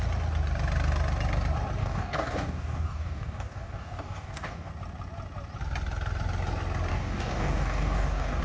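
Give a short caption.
Al-Ghazi tractor's diesel engine running under load as its rear scraper blade pushes into a mound of earth.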